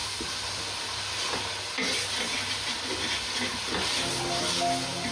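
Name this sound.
frying food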